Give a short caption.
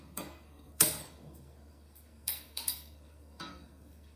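A handheld spark lighter clicking at a gas stove burner, several sharp clicks as the burner is lit.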